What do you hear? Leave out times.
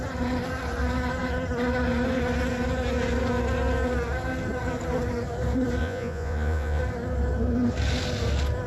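Honeybees buzzing on the comb: a faint, steady hum with a slightly wavering pitch.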